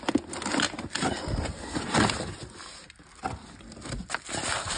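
Suspension parts being handled in a box: a run of irregular knocks, clicks and rustling as the pieces are moved about.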